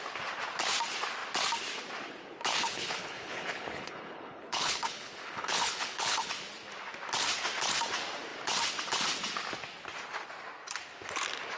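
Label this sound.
rifle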